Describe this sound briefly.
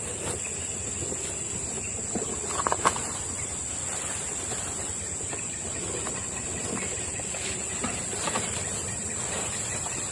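A steady high-pitched drone of insects in the vegetation.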